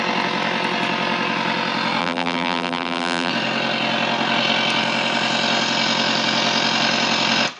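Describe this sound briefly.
Yugdon tube radiogram's loudspeaker giving out steady static hiss with a few steady tones and hum as its tuning knob is turned, with no station coming in clearly. It is louder.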